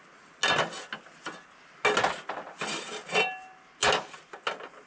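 Metal clanks and rattles of a frying pan being set on a camp stove's grate: several sharp knocks, one ringing briefly with a metallic tone about three seconds in.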